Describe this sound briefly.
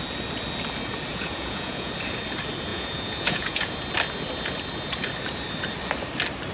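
Steady, high-pitched chorus of insects, with a few scattered faint clicks.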